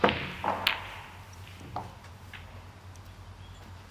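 Snooker shot: the tip of the cue strikes the cue ball with a sharp click, then three more clicks and knocks follow within the first second and a fainter one about two seconds in, as the balls hit each other and the cushions or pocket jaws.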